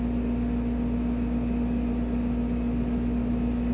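Steady, unchanging room hum: a low rumble with one constant pitched tone over it, holding an even level throughout.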